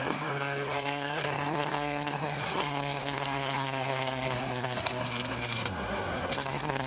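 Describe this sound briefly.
Honda CBF600S inline-four engine running steadily as the motorcycle is ridden, under a loud, strange rushing noise caused by the GoPro's waterproof housing.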